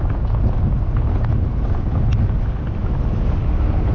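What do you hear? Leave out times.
Steady wind rumble buffeting a GoPro Hero10's microphone as a bike courier rides, with road and traffic noise beneath it and a few faint ticks.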